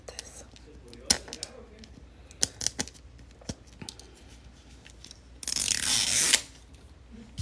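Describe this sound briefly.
Plastic wrapper film being torn and peeled off a Mini Brands capsule ball.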